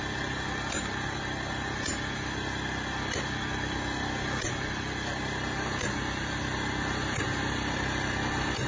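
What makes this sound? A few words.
sledgehammer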